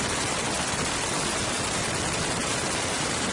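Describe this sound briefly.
Steady, even rushing noise at a constant level, with no beat, tone or change.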